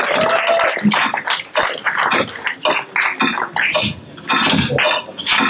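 Audience voices murmuring and calling out, mixed with scattered, irregular sharp clicks and knocks.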